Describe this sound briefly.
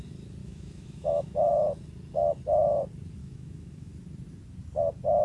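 Spotted dove (tekukur) cooing.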